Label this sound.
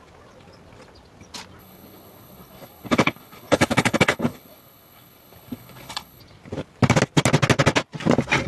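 hammer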